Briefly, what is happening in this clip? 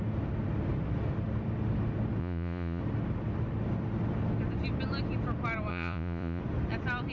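Talking inside a moving pickup truck's cab over the vehicle's steady low engine and road drone.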